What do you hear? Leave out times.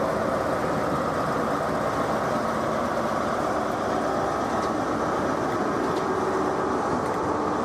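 Class 43 HST power cars' diesel engines running steadily with a whine.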